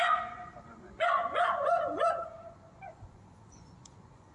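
A small dog barking in high, sharp yaps: one bark just after the start, then a quick run of about four barks about a second later.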